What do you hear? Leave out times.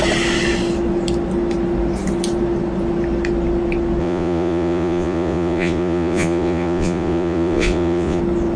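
Hands and a hand tool handling a small circuit board inside an open receiver chassis.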